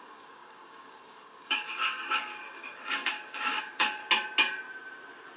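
Fencing wire and steel fittings clinking and rattling as the wires are worked at the base of a steel strainer post: a run of sharp metallic clinks from about one and a half seconds in to about five, each with a short ring.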